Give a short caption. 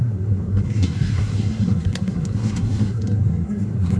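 Steady low drone of a diesel air heater running, with a few faint clicks of chewing over it.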